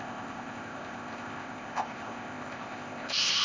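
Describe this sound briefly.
Circular sawmill blade cutting through a log, a loud, hissing rasp, over the steady hum of the engine that drives the mill.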